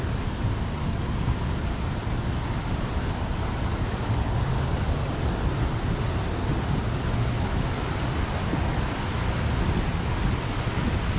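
Steady rushing and splashing of a plaza fountain, several water jets falling into a shallow pool.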